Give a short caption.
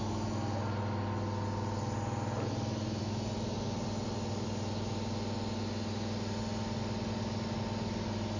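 1995 Haas VF-3 CNC vertical mill running steadily, spindle and drive giving a constant hum and whine while flood coolant hisses onto a drill cutting into the fixture block.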